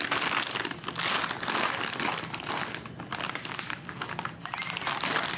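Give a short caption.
Shiny holographic gift-wrapping paper being torn and crumpled by hand, a continuous crinkling and ripping.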